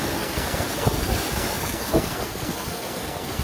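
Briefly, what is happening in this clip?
Derecho winds and driving rain: a continuous, heavy rushing noise of wind tearing through trees, with rain lashing down.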